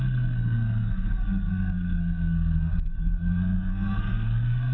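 Honda CBF 600's inline-four engine easing off, its pitch falling, then holding steady before rising again near the end as the motorcycle accelerates out of a bend. Low wind rumble on the microphone underneath.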